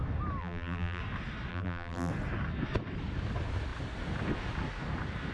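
Aerial firework shells bursting one at a time: a single sharp bang about three seconds in, over a steady low rumble of wind on the microphone.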